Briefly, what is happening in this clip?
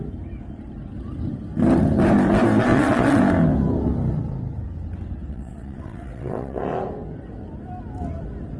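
Several cruiser motorcycles riding slowly past in a procession, their engines giving a steady low rumble.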